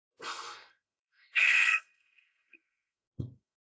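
A man blowing out hard, forceful breaths under exertion during a kettlebell workout: two exhalations, the second louder and sharper. A short dull thud on the floor comes about three and a half seconds in.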